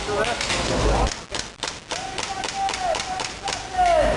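Airsoft guns firing: a rapid, irregular string of sharp pops, with voices calling out in the background.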